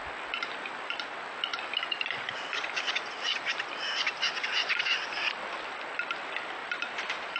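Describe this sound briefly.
Western capercaillie at the lek.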